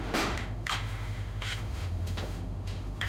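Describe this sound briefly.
Knife cutting through a baked custard flan on a plate: short scraping strokes and sharp clicks as the blade meets the plate.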